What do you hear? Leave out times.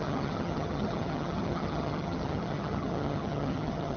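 Semi-trailer trucks driving past slowly: a steady diesel engine drone.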